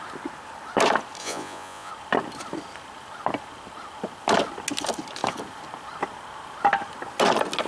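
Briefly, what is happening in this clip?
The blade of a cKc Voyager chopping knife striking into a 2x4 board in light, wrist-driven chops.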